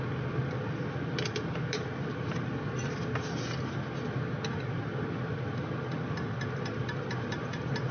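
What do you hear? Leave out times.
Small metal carburetor parts clicking and clinking as they are handled and fitted, with a few sharp isolated clicks.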